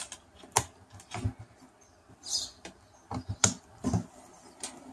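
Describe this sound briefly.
Small clicks and knocks of a DSLR camera and its lens filter being handled.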